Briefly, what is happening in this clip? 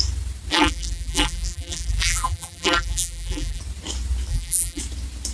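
Close-up ASMR eating of an ice cream in a crisp black wafer cone: irregular crunching bites and chewing with wet mouth sounds. A low steady hum runs beneath.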